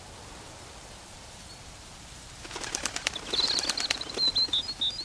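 A bird taking flight: a quick run of loud wingbeats starting about two and a half seconds in and lasting a couple of seconds, with short high chirps in the second half, over a faint steady hiss.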